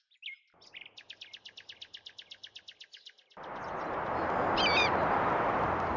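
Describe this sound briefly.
Birds calling, with fast rattling trills and a few sharp calls that sweep downward in pitch.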